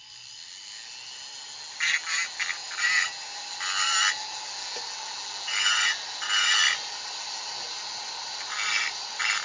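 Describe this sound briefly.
Handheld rotary tool running with a steady high whine, its small bit chamfering the port edges of a Yamaha CT2 175 two-stroke cylinder in many short grinding strokes, each a brief rasp.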